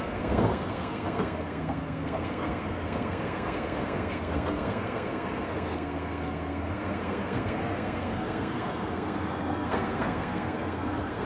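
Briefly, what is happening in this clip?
Terex RH30F hydraulic excavator working an Xcentric XR80 vibrating ripper into rock: the engine runs under load beneath a continuous hammering rattle of the ripper tip breaking rock.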